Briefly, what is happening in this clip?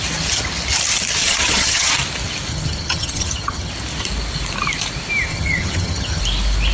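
Steady high-pitched insect drone, with scattered light clicks and taps and a brief rustle from hands handling food, a small glass spice jar and a wooden bowl on a wooden cutting board.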